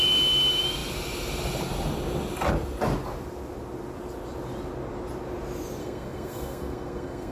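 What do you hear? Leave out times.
Inside a stopped train carriage.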